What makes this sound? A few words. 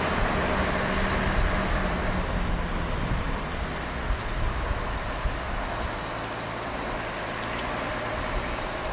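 truck engine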